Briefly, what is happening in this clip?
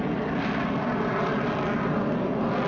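Jet noise from a USAF Thunderbirds F-16C Block 52 Fighting Falcon's single Pratt & Whitney F100 turbofan as the jet climbs away overhead.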